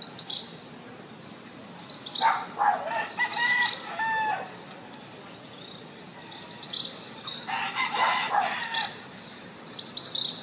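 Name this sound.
rooster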